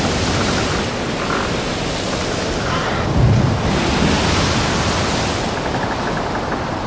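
Ocean waves surging, a steady rush that swells and eases, with a short low thud about three seconds in.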